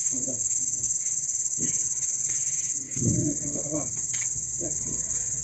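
Crickets chirping in a steady, high-pitched, unbroken trill, with a few faint voices low in the background.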